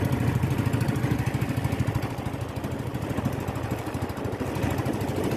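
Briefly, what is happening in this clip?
Small engine of a motorised outrigger boat (bangka) running steadily under way at sea.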